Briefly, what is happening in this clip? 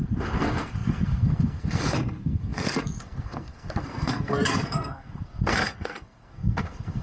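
Handling noise of tools and bags in a pickup truck bed: irregular knocks, clunks and rustles as a hard plastic Hitachi tool case is lifted out and opened.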